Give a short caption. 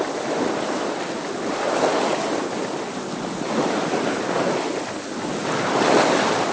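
A sailing boat moving through water.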